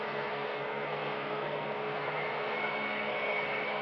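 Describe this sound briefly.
Airbus A320neo's Pratt & Whitney PW1100G geared turbofans at taxi power.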